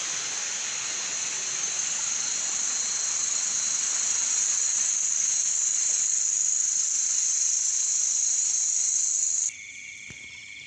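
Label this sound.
insects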